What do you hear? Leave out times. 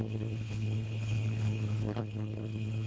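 Multirotor drone's electric motors and propellers running in flight, heard from the onboard camera: a steady buzzing hum with a thin high whine.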